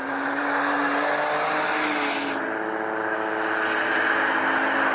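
Rally car engine held at high, fairly steady revs.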